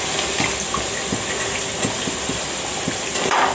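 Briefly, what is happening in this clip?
Wheat-flour pakodi deep-frying in hot oil: a steady sizzle full of small crackles.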